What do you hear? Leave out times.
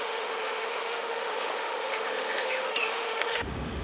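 A metal spoon clinking and scraping against a ceramic plate as the last rice is scooped up: a handful of sharp, separate clicks over a faint steady hum.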